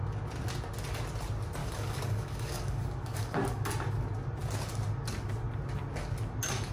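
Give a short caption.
Toiletries being packed into a fabric toiletry bag: rustling and a few light knocks of bottles and tubes.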